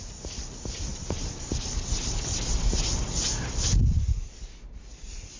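A board eraser scrubbed back and forth across a classroom board: a scratchy, pulsing hiss for about four seconds, ending with a low bump.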